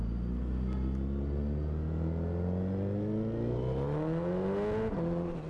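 Suzuki Hayabusa inline-four with a Brocks full-system exhaust pulling from low revs, its pitch rising smoothly for about five seconds. The pitch then drops briefly as it shifts up, and the engine carries on steadily.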